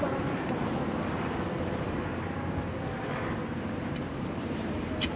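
Steady low outdoor rumble, with one brief sharp tick near the end.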